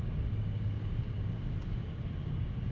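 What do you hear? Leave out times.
Steady road noise heard from inside a car cruising at highway speed: a constant low drone of tyres and engine.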